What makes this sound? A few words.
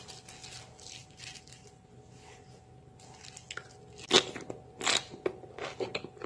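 cabbage mixing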